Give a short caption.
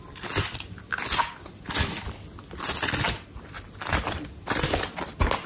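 Soft foam clay and slime being squeezed, pulled and pressed by hand, making a quick, irregular run of short sticky clicks and squishes.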